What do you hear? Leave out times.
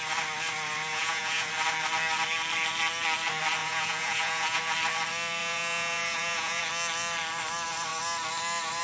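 Small corded rotary handpiece with a sanding drum, grinding a 3D-printed FDM plastic part: a steady high motor whine whose pitch wavers as it works.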